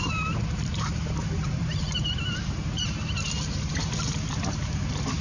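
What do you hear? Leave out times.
A few short, wavering high squeaky animal calls over a steady low rumble and a thin, steady high whine.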